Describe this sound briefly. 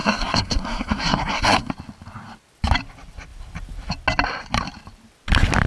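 Handheld action camera being handled close to its microphone.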